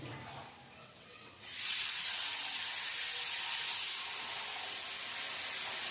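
Kitchen tap turned on about one and a half seconds in, water running steadily into a bowl of shelled beans, and cut off at the end.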